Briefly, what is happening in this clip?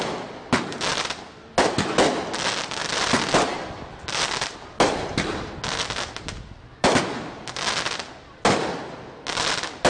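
Aerial fireworks display.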